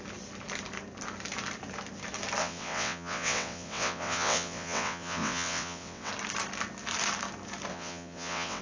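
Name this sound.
plastic bag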